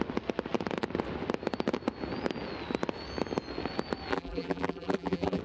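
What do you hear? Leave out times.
Aerial fireworks display.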